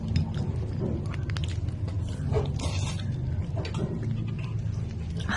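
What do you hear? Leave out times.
Cooked buttered shrimp being peeled by hand and eaten.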